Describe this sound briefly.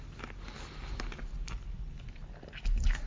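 Close-miked chewing and mouth sounds of a man eating chicken and rice, with irregular wet clicks and smacks.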